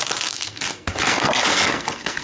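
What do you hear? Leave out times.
A 2019 Panini Playbook football card box being unwrapped, and its silver foil card pack crinkled and torn open by hand: irregular crinkling and crackling with short tearing sounds.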